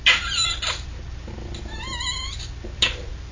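Cat meowing: one wavering call about one and a half seconds in, after two short sharp noises.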